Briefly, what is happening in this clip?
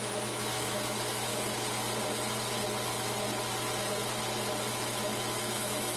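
Metal lathe turning a titanium bar, the machine running steadily under cut.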